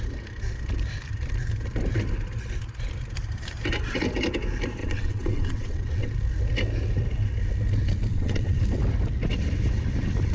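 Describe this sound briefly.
Cyclocross bike being ridden over rough ground.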